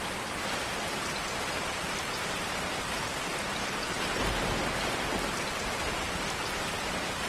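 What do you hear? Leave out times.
Steady rain falling, a dense even hiss.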